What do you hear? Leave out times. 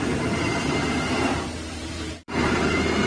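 Rotary carpet-extraction wand running over wall-to-wall carpet: a steady vacuum rush and motor hum from the hot-water extraction suction and the spinning cleaning head.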